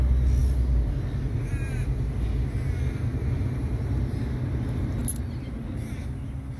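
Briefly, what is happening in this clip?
A flock of silver gulls calling: repeated short, harsh squawks from many birds, over a steady low rumble.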